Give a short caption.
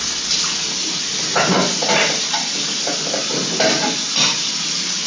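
Dishes and cutlery clattering and knocking together as they are washed in a kitchen sink.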